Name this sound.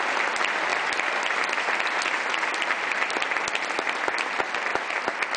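audience applause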